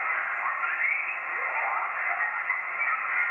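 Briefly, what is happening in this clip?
Icom IC-7000 HF transceiver's speaker receiving the 40-metre band in lower sideband.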